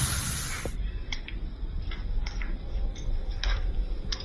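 About five faint, separate clicks and light taps of a plastic cup being handled while vinegar is poured from it into the volcano.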